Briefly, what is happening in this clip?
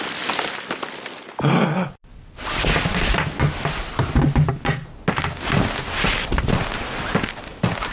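Small birds chirping over a steady outdoor ambience, with scattered clicks.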